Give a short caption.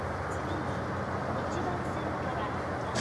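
Oil tank wagons of a freight train rolling past a station platform: a steady low rumble from the wheels and running gear, with a couple of sharp clacks from the wheels late on.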